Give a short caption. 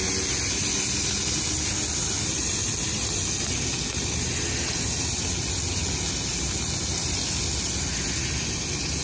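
Bacon strips sizzling on a propane flat-top griddle.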